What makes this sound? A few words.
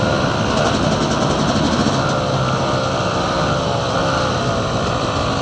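dirt bike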